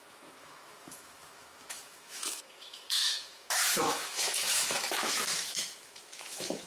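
Rustling and scuffling with several sharp clicks as a small dog is handled into a harness, the bursts coming thick from about one and a half seconds in; the sound cuts off abruptly near the end.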